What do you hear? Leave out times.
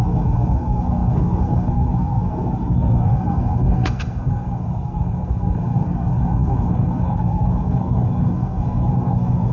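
Steady low rumble of a car heard from inside its cabin.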